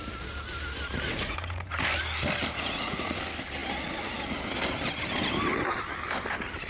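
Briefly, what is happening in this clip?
Traxxas Stampede XL-5 RC monster truck's brushed electric motor and gears whining, rising and falling in pitch as the throttle is worked.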